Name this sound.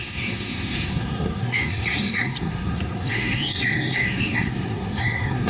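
monkey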